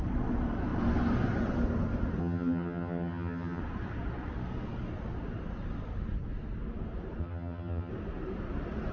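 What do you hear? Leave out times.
Road traffic: cars passing one after another, each swelling and fading away.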